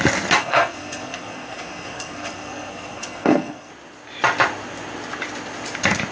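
Kitchen handling noises: a few scattered knocks and clicks as an onion is handled in a bowl, the loudest about three seconds in, over a low steady hum.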